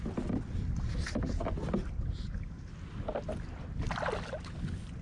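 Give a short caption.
Vibe Sea Ghost 130 sit-on-top kayak getting under way on open water: irregular splashes and knocks against the hull, over a steady wind rumble on the microphone.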